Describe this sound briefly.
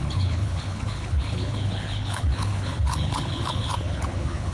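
A porcupine chewing crisp green leaves.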